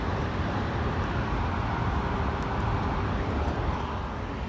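Steady outdoor noise of a freezing-rain storm through an open window, a hiss that swells slightly in the middle, with a few faint sharp ticks.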